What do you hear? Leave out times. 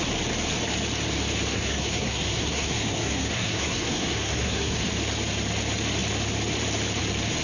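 Steady rushing noise of flowing water, with a low hum underneath that changes level a few times.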